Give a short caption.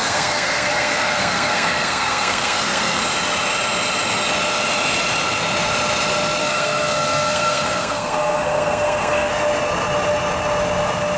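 Embraer ERJ-175's turbofan engines running at taxi power: a steady high whine over a broad rush of engine noise.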